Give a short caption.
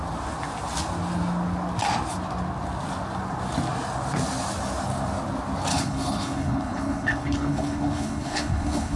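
Garden fork working into soil and roots: scattered short, faint knocks and scrapes at irregular intervals, a dozen or so spread over the stretch.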